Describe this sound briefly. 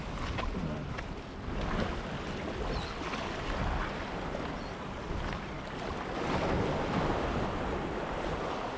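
Small waves washing in and breaking against the boulders of a rock jetty, rising and falling in swells, with wind buffeting the microphone.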